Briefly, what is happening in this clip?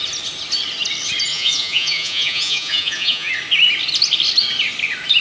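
A chorus of many songbirds singing at once, dense overlapping chirps and trills, with a faint steady high tone underneath.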